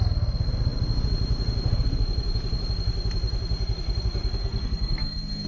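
Motor scooter engine running as it rides at low speed, a fast low pulsing that eases off about four and a half seconds in to a steadier hum as the scooter pulls over and stops.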